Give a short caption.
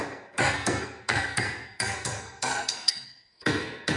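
Hammer blows on a metal tool held against a rusty gear and shaft clamped in a bench vise.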